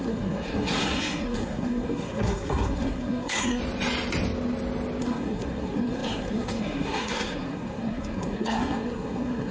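Plastic bottle caps and a sauce bottle being handled and set down on a stainless steel counter: scattered knocks and clicks, with a cluster of sharper knocks about two and a half seconds in and another near the end, over a steady hum.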